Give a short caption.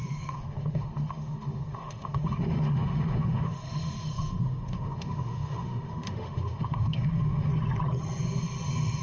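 Scuba diver breathing through a regulator, recorded underwater.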